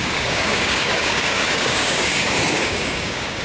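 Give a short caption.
Small sea waves washing up and breaking on a sandy beach.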